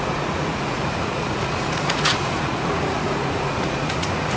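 Steady running rumble of a diesel railcar, heard inside the carriage, with a few sharp clacks: a loud pair about two seconds in and more near the end.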